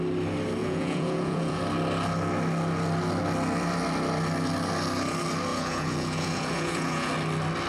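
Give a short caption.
Powerboat engine running at high speed, a steady deep note with a rushing hiss of spray and wake over it.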